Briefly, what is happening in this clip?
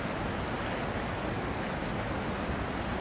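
Steady rushing outdoor noise of the flooded Ebro river blended with city road traffic.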